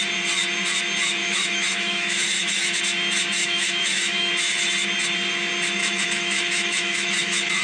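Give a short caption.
Makita angle grinder running steadily as it grinds a curved hollow into a plywood block, with a constant motor whine under rapid, uneven scraping as the disc bites into the wood.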